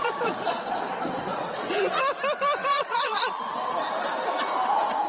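A man laughing close by, with a quick run of ha-ha-ha beats, about four a second, from about two seconds in, amid audience laughter.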